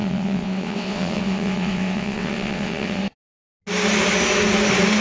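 Steady motor hum from poker-type concrete vibrators working in wet concrete, mixed with the general noise of the pour. The hum cuts out completely for about half a second a little past halfway, then carries on.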